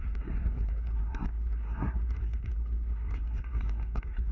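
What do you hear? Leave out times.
Heavy, steady wind rumble on the camera's microphone as it rides down a forest dirt trail on a mountain bike, mixed with tyre noise on the dirt and scattered knocks and rattles from the bike over bumps.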